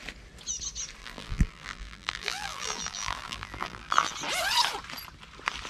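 Outdoor ambience of birds chirping in short, repeated high phrases, with a single dull thump about one and a half seconds in.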